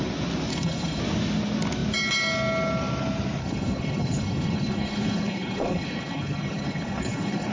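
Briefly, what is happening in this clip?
Kobelco SK260 hydraulic excavator's diesel engine running steadily as the machine works.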